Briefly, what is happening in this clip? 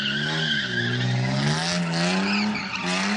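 BMW E30 drifting: its engine revs up and down again and again while the tyres squeal and skid.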